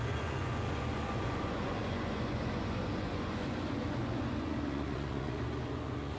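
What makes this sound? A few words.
freight train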